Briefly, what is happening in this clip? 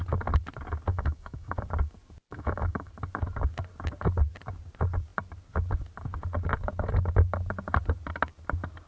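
Soundtrack of first-person helmet-camera footage of a rifle exercise, played back over a video call.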